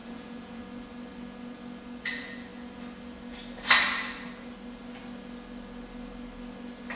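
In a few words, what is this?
metal parts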